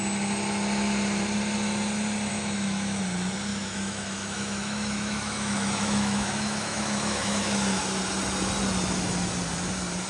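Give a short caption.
Pro stock pulling tractor's turbocharged diesel engine at full throttle, hauling a weight-transfer sled.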